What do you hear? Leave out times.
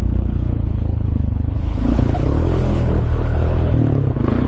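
Off-road vehicle's engine running steadily. Its pitch rises and falls a few times as it changes speed, with some rattles and knocks mixed in.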